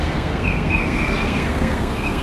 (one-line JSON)
{"title": "Downtown, Le Havre, France - Place de l'hötel de ville le havre", "date": "2014-03-02 18:00:00", "latitude": "49.49", "longitude": "0.11", "altitude": "9", "timezone": "Europe/Paris"}